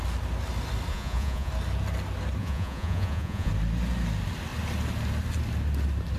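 Twin-turbo W12 engine of a Mansory-tuned Bentley Continental GT running at low revs as the car rolls slowly past, a steady low rumble that swells slightly a couple of times.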